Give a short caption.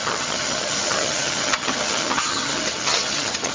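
Ormac pneumatic shoe-lasting machine working a shoe's toe over the last: a steady machine hum full of clicks and clatters from its pincers.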